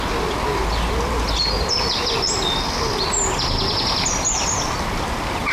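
Garden birdsong: a small songbird sings a quick run of high notes for a few seconds, over a steady series of low cooing notes from a pigeon. A short knock comes near the end.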